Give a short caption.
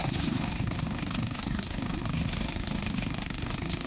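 Small rotary tiller's engine running steadily while it tills a boggy, muddy paddy field.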